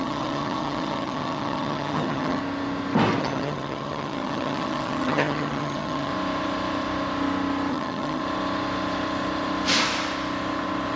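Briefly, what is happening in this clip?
A steady engine drone.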